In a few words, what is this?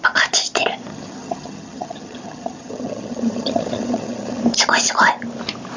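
whisper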